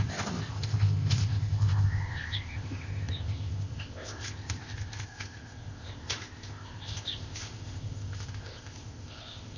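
Scattered short bird chirps over a steady low hum, with a few faint clicks.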